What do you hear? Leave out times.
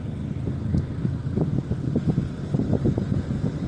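A car driving along a hill road, heard from inside.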